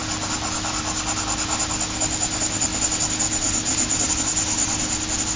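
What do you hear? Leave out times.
Pencil scratching on paper in quick, uneven shading strokes.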